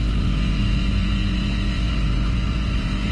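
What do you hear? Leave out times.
Engine of a 500 cc ATV running steadily under the load of pushing snow.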